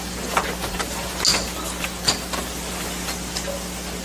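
A few light, sharp clicks, the loudest about one and a half seconds in, over a steady low hum.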